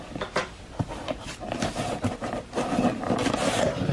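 Cardboard shipping box being pulled open by hand: scratchy clicks, scraping and crinkling of tape and flaps. The rustling gets louder and fuller near the end.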